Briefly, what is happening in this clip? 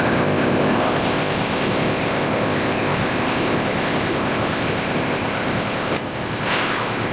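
Steady, loud machine-shop noise with a constant hum.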